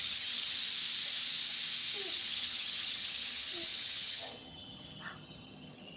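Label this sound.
hiss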